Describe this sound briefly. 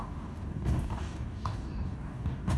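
A horse's hooves stepping onto a horse trailer's loading ramp: a series of irregular knocks and thuds.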